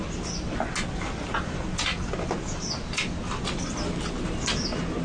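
Two people eating a mixed salad by hand at close range: chewing, sharp mouth clicks and smacks about once a second, and a few faint high chirps.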